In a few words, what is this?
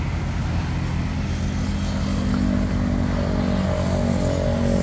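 engine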